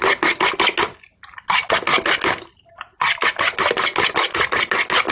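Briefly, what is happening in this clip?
A metal fork beating three raw eggs in a plastic bowl: fast, even clicking strokes in long runs, with brief pauses.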